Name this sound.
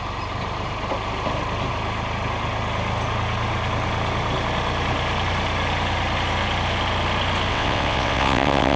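tractor engine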